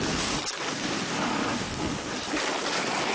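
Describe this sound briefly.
Wind rushing over the camera microphone during a fast snowboard run, with the board's edge scraping over packed snow.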